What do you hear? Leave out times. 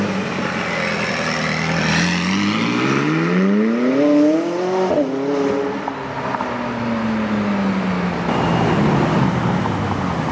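McLaren 675LT Spider's twin-turbo V8 exhaust, the car revving and accelerating past.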